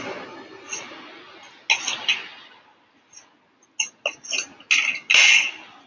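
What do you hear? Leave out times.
Plastic clacks and snaps of a Nerf Mega Cycloneshock blaster being reloaded and shot. Scattered clicks come first.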